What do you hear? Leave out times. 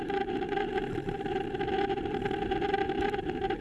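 Riding noise picked up by a bicycle-mounted camera while cycling on a city street: a steady rumble of rolling and wind with a constant hum.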